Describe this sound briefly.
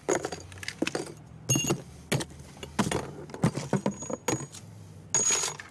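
Pieces of scrap metal clinking and clattering as they are rummaged through and moved by hand.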